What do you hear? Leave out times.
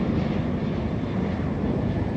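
Jet engines of taxiing airliners running.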